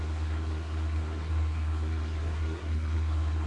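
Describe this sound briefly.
A steady low mechanical hum that holds without a break, its weight in a deep rumble with faint steady tones above it.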